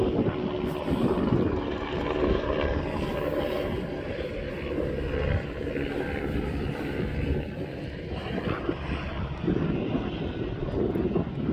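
Steady drone of an aircraft engine, with a low rumble underneath.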